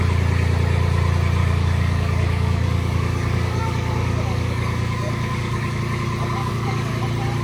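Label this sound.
car engine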